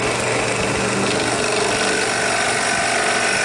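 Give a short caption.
Drill press running with its bit boring a hole into a block of purpleheart wood: a steady motor hum under the rasp of cutting.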